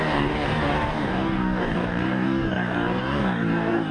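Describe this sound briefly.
Kawasaki KX250F motocross bike's four-stroke single-cylinder engine, heard close up from the rider's chest, revving up and dropping back again and again as it is ridden hard round a dirt track.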